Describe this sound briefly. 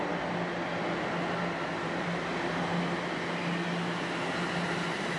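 A TTC Toronto Rocket subway train approaching through the tunnel and pulling into the station, a steady rumble with a low hum under it.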